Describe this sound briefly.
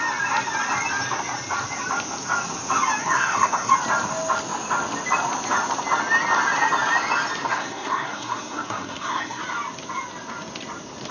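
Steam-locomotive sound from a LokSound 5 micro DCC decoder in a Bachmann model USA tank engine, played through a small sugarcube speaker.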